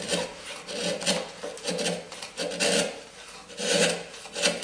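Hand-held wood chisel paring thin shavings from a board: a run of short scraping, slicing strokes, about one a second, each driven by the body rocking forward.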